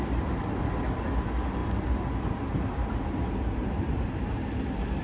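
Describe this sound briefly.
Hanshin 9000 series electric train running, heard from inside the passenger car: a steady deep rumble of the moving train.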